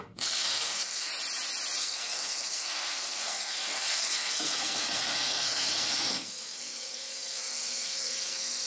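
Hypertherm Powermax85 plasma torch piercing 1-inch steel plate, thicker than it is rated to pierce: a short burst as the arc starts, then a loud steady hiss for about six seconds. The hiss drops to a quieter level and then cuts off suddenly when the machine is stopped, the pierce not having gone all the way through.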